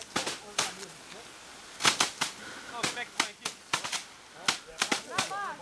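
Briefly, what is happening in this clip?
Bundles of harvested rice stalks being beaten by hand against a wooden threshing table by several people at once: a continuous run of sharp, irregular thwacks as the grain is knocked off the stalks.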